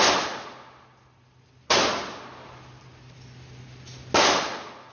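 Three handgun shots fired a couple of seconds apart, each a sharp crack followed by a fading echo.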